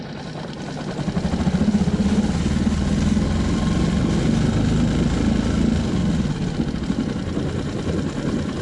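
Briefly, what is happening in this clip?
Tohatsu 6 hp four-stroke outboard motor running in gear at low speed in a test tub of water during its break-in run, the propeller churning the water.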